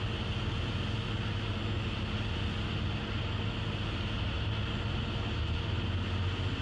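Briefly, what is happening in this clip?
A large engine running steadily at one speed, with a steady hiss over it and no change for the whole stretch, typical of a fire engine running its pump to feed a charged hose line.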